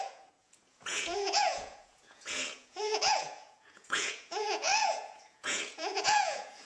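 A baby laughing in about six high-pitched bursts, roughly one a second, each rising and falling in pitch.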